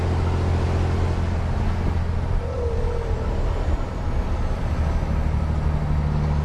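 Scania 112 truck's 11-litre six-cylinder turbo diesel running under load on the road, heard inside the cab as a steady low drone with road noise. The drone breaks up briefly about three seconds in, then settles again.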